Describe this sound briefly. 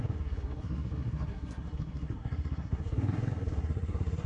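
Motorcycle engine running under throttle over a rough dirt track.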